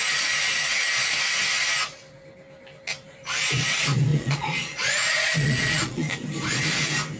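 Cordless drill fitted with a replacement 18 V DC motor, run free in several bursts on the trigger: it whines, spins up with a rising pitch, stops and starts again. It is being tested after the motor change.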